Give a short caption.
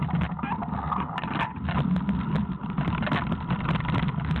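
Wind buffeting the microphone of a camera carried on a mountain bike riding through snow.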